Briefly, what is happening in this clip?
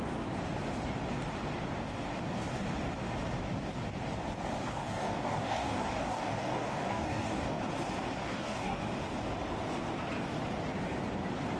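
Freight train of container flat wagons rolling past, with a steady noise of steel wheels running on the rails.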